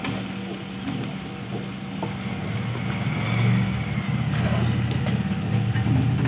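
Soaked sago pearls tipped into a hot steel kadhai of frying potato, with faint sizzling and a few light taps.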